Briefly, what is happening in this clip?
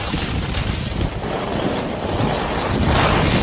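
Wind rushing and buffeting over a microphone moving fast downhill, with the hiss of skis sliding and scraping on packed snow.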